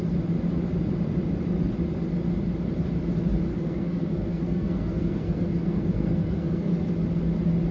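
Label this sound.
jet engine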